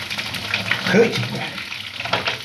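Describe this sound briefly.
Wooden cooking stick stirring and pressing stiff ugali (maize porridge) in an aluminium pot, with a few scraping, knocking strokes against the pot.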